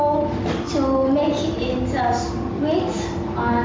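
Speech only: a girl talking, her words not made out.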